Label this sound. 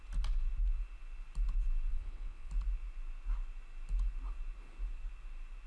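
mouse and keyboard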